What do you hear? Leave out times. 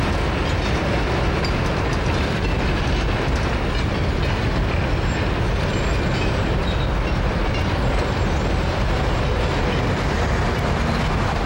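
Empty grain hopper cars of a long freight train rolling past at a steady speed: a continuous rumble and clatter of steel wheels on the rails.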